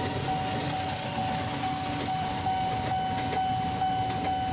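A passenger train rolling past over a level crossing, its wheels and coaches rumbling steadily. The crossing's warning signal rings at the same time as a steady high tone with short regular breaks.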